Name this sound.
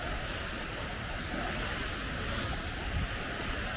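waves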